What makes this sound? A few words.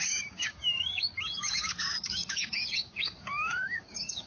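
songbird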